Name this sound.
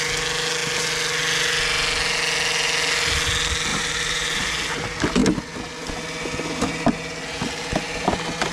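motor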